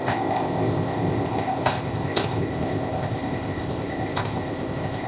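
Metal spoon and fork clicking lightly against a plate, about half a dozen scattered clicks, over a faint steady low hum.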